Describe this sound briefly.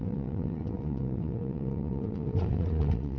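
Airbus A320-family jet airliner landing, heard from inside the cabin: steady engine and airflow noise with a steady whine.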